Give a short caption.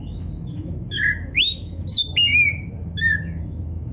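Caged black-breasted Oriental magpie-robin (kacer) singing.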